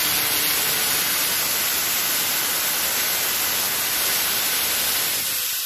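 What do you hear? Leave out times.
Angle grinder with a thin cutting disc running steadily against a steel bolt that spins in a benchtop drill press chuck, cutting it to length.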